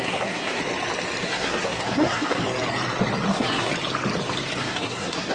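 Water pouring steadily from a small pump's discharge and splashing onto the water as the flooded boat is pumped out, with a sharp knock just before the end.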